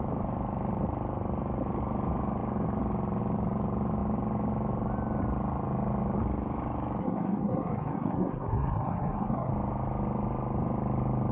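Stock garden tractor engine running steadily under load as it pulls a weight sled down a dirt track, a constant drone that holds its pitch without revving up or down.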